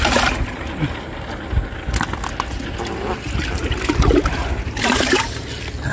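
Water sloshing and splashing as a hand gropes in a water-filled clay pot sunk in wet sand and lifts out fish, with a few sharp splashes along the way. A short voice sound near the end.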